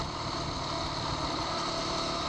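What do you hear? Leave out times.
Dirt bike engine running under way, its revs rising and falling with the throttle and gear changes, with a few short dips when the throttle is let off.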